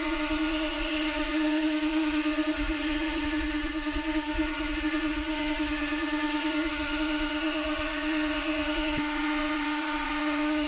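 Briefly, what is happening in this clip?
Small electric random orbital sander running steadily against gelcoat, a high-pitched motor whine.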